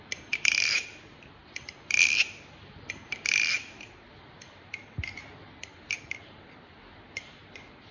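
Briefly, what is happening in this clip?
Butterfly knife (balisong), a Bowie Kraken clone, being flipped, its handles clacking shut and swinging on the pivots.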